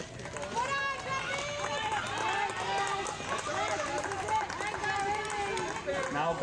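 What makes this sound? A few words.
crowd cheering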